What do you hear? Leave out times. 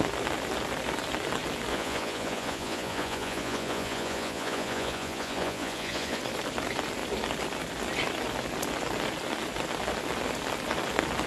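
Heavy rain pouring steadily, pattering on an umbrella held over the recorder and on a wooden deck.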